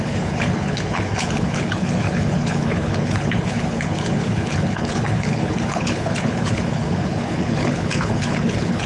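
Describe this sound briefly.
A spatula stirring and folding a thick, wet mixture of cream cheese, spinach and ground sausage in a glass bowl: continuous squishing with scattered light clicks and scrapes, over a steady low hum.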